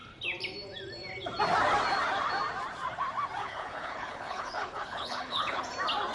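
Small birds chirping, short quick calls that become a busy, louder chatter of many birds from about a second in.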